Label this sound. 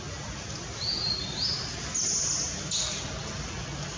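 bird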